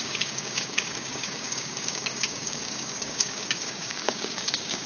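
Steady light hiss of falling precipitation, with many scattered sharp ticks of drops striking nearby surfaces. No thunder is heard.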